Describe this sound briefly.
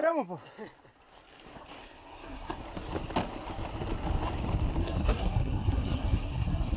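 Mountain bike descending a trail: wind rushes over the microphone and the bike rattles over rough ground.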